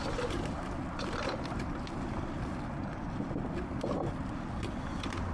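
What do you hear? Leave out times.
Handling of a plastic bait bucket holding live crabs and snails.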